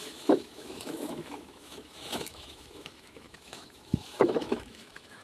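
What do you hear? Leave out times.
Aronia bushes rustling and crackling in irregular bursts as berry clusters are picked by hand, with a few sharp clicks among the leaves and stems.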